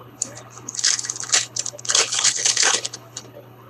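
A foil trading-card pack (2019-20 Upper Deck Trilogy hockey) being crinkled and torn open by hand: an irregular crackling run lasting about three seconds.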